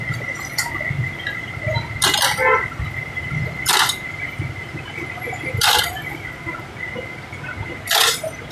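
A knife striking a steel tray while cutting grilled chickens: four sharp clacks about two seconds apart, the first a quick double. A steady high tone sounds underneath.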